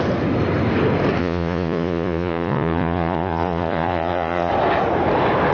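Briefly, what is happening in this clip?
Jet aircraft flying an aerobatic display, its engine noise loud and continuous. The sound swells and fades as it passes.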